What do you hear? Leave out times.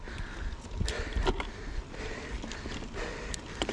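Mountain bike riding down a dirt trail: tyres rolling over dirt and roots, with scattered rattles and knocks from the bike, and a low rumble of wind on the microphone.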